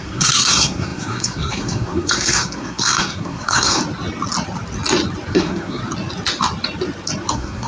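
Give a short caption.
Close-miked crunching bites into battered, deep-fried onion rings, with chewing in between.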